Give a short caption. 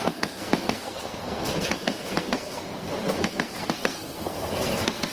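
Multi-tone air horn of a Romanian Sulzer diesel-electric locomotive, CFR 65-1300-6, held as it approaches.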